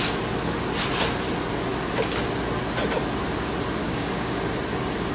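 Steady blowing of a laser cutter's honeycomb vacuum hold-down table, with a few light ticks and rustles as thin walnut veneer scrap pieces are lifted out of the cut sheet.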